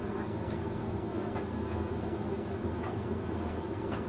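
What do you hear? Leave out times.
Hoover Link X Care HLX C10DRGR condenser tumble dryer running mid-cycle on a load of shirts: a steady motor and fan hum with light, irregular clicks as the shirts tumble in the drum.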